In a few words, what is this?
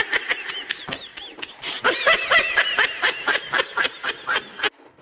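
laughter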